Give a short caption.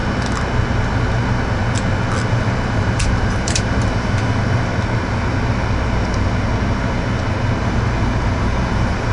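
Steady low rumble, with a few sharp clicks from small hand tools while electrical wires are stripped and joined.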